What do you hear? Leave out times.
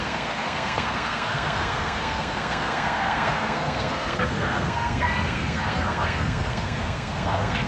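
Indistinct voices of people milling about, over a steady low rumble of outdoor background noise.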